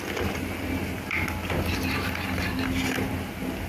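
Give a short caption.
Small plastic clicks and short scrapes of a compact camera being handled as its battery compartment is opened and the battery pack taken out; a handful of sharp clicks.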